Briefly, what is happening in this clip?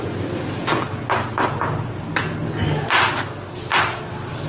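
Knife slicing tomatoes on a cutting board.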